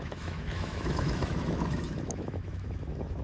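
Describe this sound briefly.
Wind on the microphone over the low, steady running hum of a chairlift carrying a rider along its haul rope.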